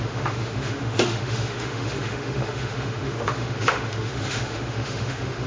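Steady low kitchen hum with about four light knocks as slices of lemon go into a stockpot of fish bones and vegetables.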